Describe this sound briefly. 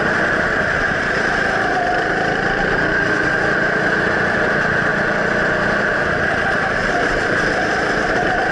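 Go-kart engine running under way, its pitch rising and falling as the kart accelerates and lifts through the corners, over a steady high hiss.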